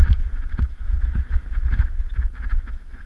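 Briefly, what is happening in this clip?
Mountain bike ridden fast over a dirt singletrack, heard from a microphone on the moving bike: wind buffets the microphone with a constant low rumble, and frequent knocks and rattles come as the bike jolts over bumps and roots.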